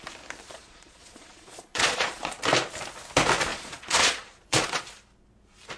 Papers falling entire files faling from a table. news papers falling on the floor